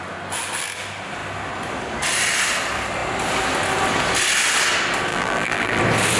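Mechanical factory sounds with clicking and bursts of hiss, growing louder toward the end.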